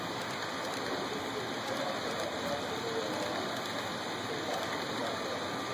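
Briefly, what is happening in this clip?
HO-scale model freight train's metal wheels rolling over the track, a steady, even rushing noise at constant level.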